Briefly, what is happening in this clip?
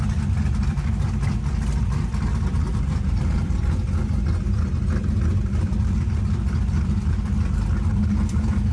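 Drag race car's engine idling steadily, loud, heard from inside the car.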